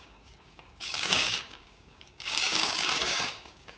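Freshly sharpened serrated knife slicing through hand-held magazine paper as a sharpness test: two papery swishing cuts, a short one about a second in and a longer one from about two and a half seconds.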